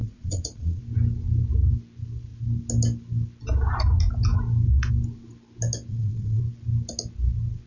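Computer mouse clicking: about five sharp single clicks a second or so apart, over a low steady hum.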